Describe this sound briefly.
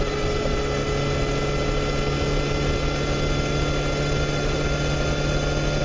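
Kawasaki Z900RS inline-four engine through its stock exhaust, cruising at expressway speed with wind rush on the mount-cam microphone.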